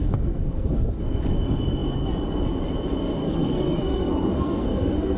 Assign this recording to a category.
Sound effects > Vehicles